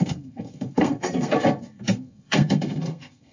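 Irregular rustling and knocks as small hair-care items are picked up and handled.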